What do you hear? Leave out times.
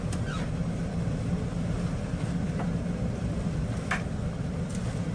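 Spinach stir-frying in a pan: a steady cooking noise over a low hum, with scattered short taps and scrapes of chopsticks and a wooden spatula against the pan.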